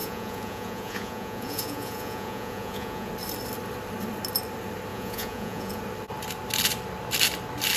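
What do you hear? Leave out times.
Pasta boiling in a pot on a glass-top hob: a steady bubbling hiss over a steady hum.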